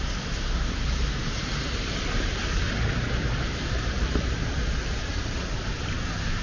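Street ambience: a steady hiss and low rumble of road traffic, with no single event standing out.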